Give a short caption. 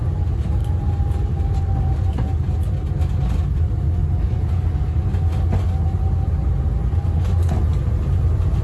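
Inside the cabin of a 1975 Austin Allegro under way: the 1098cc A-series four-cylinder engine gives a steady low drone.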